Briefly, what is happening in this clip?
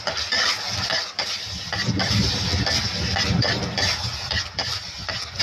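Balls sizzling in a bubbling sauce in a frying pan, stirred with a metal spatula.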